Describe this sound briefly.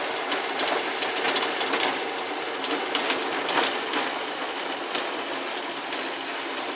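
Cab noise of a Land Rover on the move: a steady rush with continual rattling and clatter from the body and fittings.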